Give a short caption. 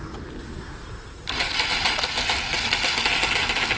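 Motor and propeller of a radio-controlled SU-26m aerobatic model plane running steadily at high speed as it rolls on the tarmac, a buzzy whine over propeller hiss.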